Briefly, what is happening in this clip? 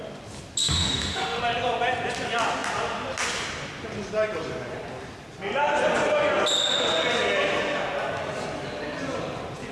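A basketball bouncing on a hardwood court as players dribble it, with players' voices echoing in a large, nearly empty indoor arena.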